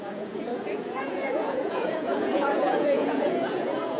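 A lecture audience answering a question aloud at once: many voices overlapping in a murmur of chatter that swells a little toward the end.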